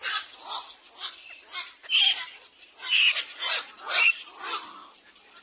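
Black-crowned night herons at the nest giving a run of short, harsh calls, about two a second.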